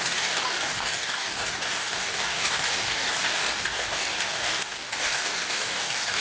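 Heavy hail mixed with rain pelting a wooden deck: a loud, dense, steady clatter of countless small impacts over the hiss of the downpour, dipping briefly about five seconds in.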